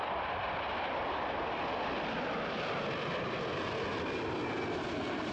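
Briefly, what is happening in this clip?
Boeing 767's twin jet engines at take-off thrust: a loud, steady roar as the airliner lifts off and climbs past.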